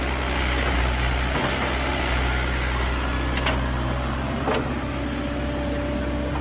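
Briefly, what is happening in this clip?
Kubota mini digger's diesel engine running steadily under load, its note rising and falling as the boom and bucket work. The bucket scrapes and knocks through soil, roots and stones.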